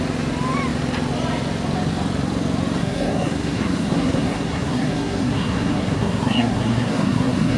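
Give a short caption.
A steady low engine-like hum with an even level.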